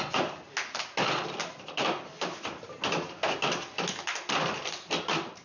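Hand claps and knocks on a folding tabletop in a quick rhythm, a table-percussion routine of the cup-game kind played by several people together.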